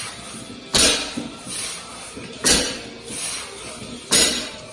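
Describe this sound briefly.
A 315 lb barbell loaded with bumper plates touching down on the rubber mats of a lifting platform between deadlift reps.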